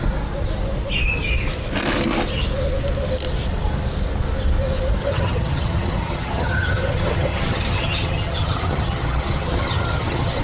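Outdoor background with a steady low rumble, a brief rustle about one and a half seconds in, and a few faint bird chirps.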